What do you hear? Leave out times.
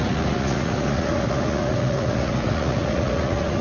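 Automatic tunnel car wash machinery running: a steady, loud mechanical whir with a constant hum underneath.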